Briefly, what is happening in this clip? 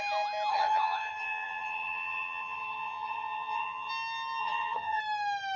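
Several NOAA Weather Radio receivers sounding their alarms together for the Required Weekly Test.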